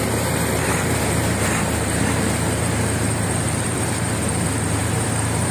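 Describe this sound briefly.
Road roller engines running steadily as a pneumatic-tyred roller compacts fresh asphalt, a constant low hum with no pauses.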